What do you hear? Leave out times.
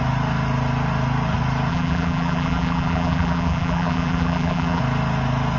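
Small-engine pressure washer running steadily.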